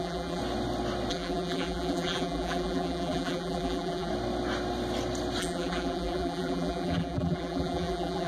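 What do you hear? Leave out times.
A pit bull and a basset hound play-wrestling: scattered small knocks and rustles.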